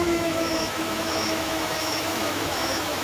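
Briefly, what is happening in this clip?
Small quadcopter drone's propellers humming as it lifts off and climbs away.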